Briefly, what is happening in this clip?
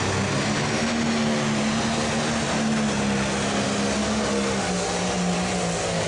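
Limited Pro Stock pulling tractor, a John Deere 4455 with a turbocharged diesel, running at full throttle as it drags the sled down the track, with a high whistle over the engine note.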